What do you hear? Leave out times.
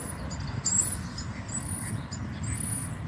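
Wild birds calling outdoors: many short, high chirps and a few harsher, lower calls, over a steady low rumble.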